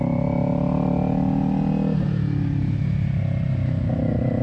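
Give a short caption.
Kawasaki Ninja 400 parallel-twin engine heard from on board while riding. The engine note climbs under throttle and drops in short steps at the gear changes.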